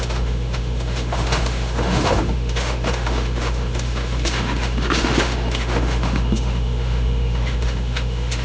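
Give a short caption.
Inflated vinyl cooler being handled: scattered crinkling and rubbing of the plastic.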